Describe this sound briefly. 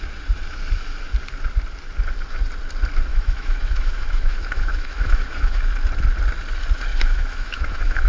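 Mountain bike rolling fast down a gravel track, heard on the rider's camera: wind buffeting the microphone with a heavy, uneven rumble, tyre noise on the gravel, a steady high buzz and scattered clicks and rattles from the bike over bumps.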